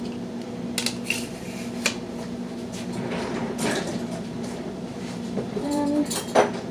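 Kitchen items being handled on a counter: a few scattered clinks and knocks of dishes and utensils over a steady low hum.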